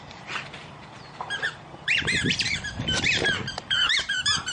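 A dog chewing a squeaky toy, setting off a quick run of short, high squeaks that starts about one and a half seconds in.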